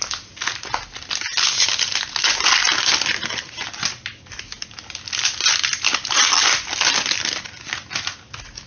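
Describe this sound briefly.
Foil wrappers of 2021 Panini Mosaic Football card packs crinkling and tearing as the packs are ripped open by hand.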